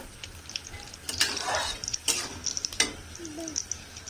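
Metal spatula stirring a simmering vegetable curry in a metal wok (kadai), scraping the pan a few times with a longer scrape about one and a half seconds in, over a light sizzling crackle from the curry.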